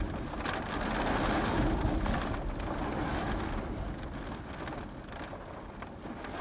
Olafsvik - Wind and Storm in the car
Wind, rain and storm outside the car.